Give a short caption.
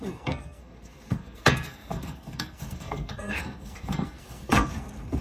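Scattered metal clinks and knocks of hand work under a truck at the fuel tank and its strap.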